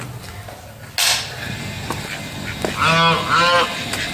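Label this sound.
duck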